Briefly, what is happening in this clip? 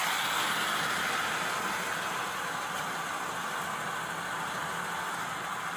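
A car passing on wet pavement.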